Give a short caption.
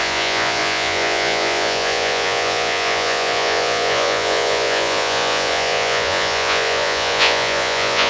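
Corded electric dog-grooming clipper fitted with a #4F blade, running steadily as it trims the dog's coat, with a few light clicks along the way.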